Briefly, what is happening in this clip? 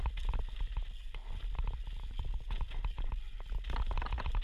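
Santa Cruz Megatower enduro mountain bike ridden fast down a rough dirt trail, heard from a bike-mounted action camera: wind buffets the microphone in a constant heavy rumble, over which the bike rattles and clatters with the tyres running over dirt and leaves.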